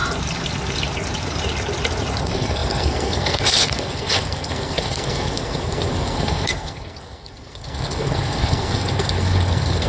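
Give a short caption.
Small fire of twigs catching from a burning Vaseline-soaked cotton swab inside a brick stove: a steady hiss with a few sharp snaps.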